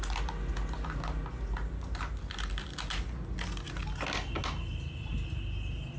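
Small plastic toy parts and a plastic tub clicking and tapping as they are handled on a tabletop, with a cluster of louder clicks about four seconds in. A thin steady high tone sounds over the last second and a half.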